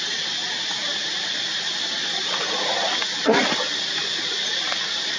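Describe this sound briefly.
Steady, high-pitched drone of a forest insect chorus.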